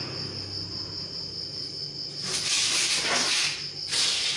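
A steady, high-pitched insect trill runs throughout. A few short rustling swishes come in around the middle.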